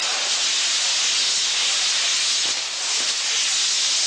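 Ground fireworks burning on spinning wheels: the fountain charges give a steady loud hiss, with a few faint cracks about halfway through.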